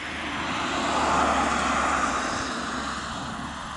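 A vehicle passing by, its rushing engine and road noise swelling to a peak about a second in and then fading, over a steady low hum.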